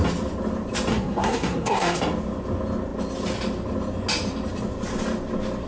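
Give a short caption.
Metal utensil clinking and scraping against a dish in many irregular clicks.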